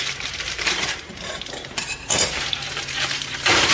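Plastic mailer packaging crinkling and rustling as it is handled and an item is unpacked. Two sharp, louder crackles come about two and a half and three and a half seconds in.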